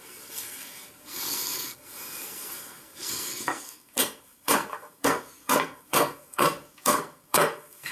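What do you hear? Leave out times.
Cast aluminum-bronze hatchet head chopping into wood.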